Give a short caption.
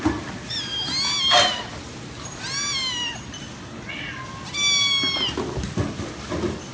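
Several young kittens meowing in turn.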